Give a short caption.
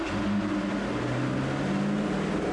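Dodge Durango R/T's 5.7-litre HEMI V8, fitted with a JLT cold air intake, making wide-open-throttle pulls on a chassis dyno.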